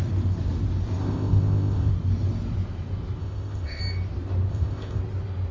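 Traction elevator cab travelling: a steady low hum and rumble, with a faint steady tone joining about two and a half seconds in and a short high beep about three and a half seconds in.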